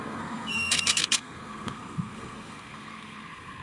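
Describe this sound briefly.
Wind blowing across the microphone, a steady rush that eases off gradually.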